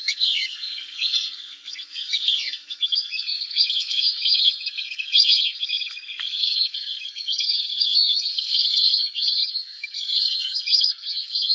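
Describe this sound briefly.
A flock of fulvous whistling ducks calling: many high, clear whistles overlapping in a dense chorus.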